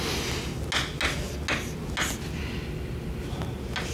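Chalk on a blackboard as an equation is written: a brief soft scrape, then about five sharp, separate taps of the chalk striking the board.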